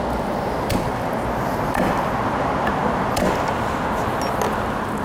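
Knife coming down on garlic cloves on a wooden cutting board, crushing them: three sharp knocks a second or so apart, the second loudest, then a fainter tap near the end.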